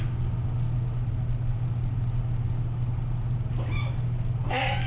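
A steady low hum throughout; near the end a kitten meows, a pitched call that rises and then falls.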